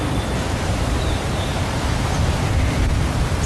At Picnic Point in north Edmonds, there's a pedestrian walkway to the beach over the tracks that run along the waterfront, but there's no at-grade vehicle crossing, so the trains don't have to slow down or even blow their whistles as they zoom past. This short, short freight train -- about a dozen cars -- can be heard blowing its horn a couple miles down the tracks at the nearest grade crossing, and then nothing -- until suddenly it bursts around the corner, wheels singing at full volume as the tracks curve sharply around the point. Just as suddenly the train has passed, and gently recedes into the distance.
21 July 2019, ~10:00